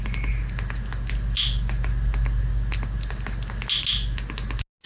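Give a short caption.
Irregular sharp clicks of a TV remote's buttons over a steady low hum, with a few short bird chirps.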